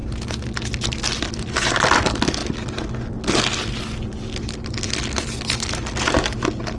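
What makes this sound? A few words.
foil wrapper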